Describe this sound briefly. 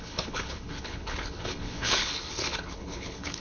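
Cardboard packaging handled by hand: a box's inner tray is slid out of its sleeve with scraping and rustling, and a few light knocks come as a plastic carrying case is taken out.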